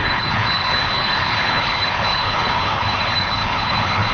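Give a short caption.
Qantas Boeing 747-400ER's jet engines running loud and steady: a high, constant fan whine over a broad rush of jet noise.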